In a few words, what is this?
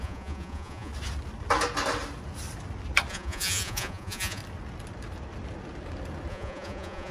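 ratchet wrench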